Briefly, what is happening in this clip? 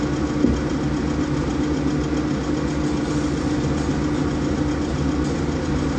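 Steady low machine hum, like an idling engine.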